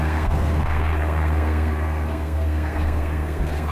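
Steady low drone of an engine running in the distance.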